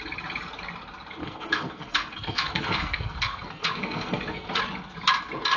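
Tractor engine running on the rails, with irregular sharp clicks and knocks over it.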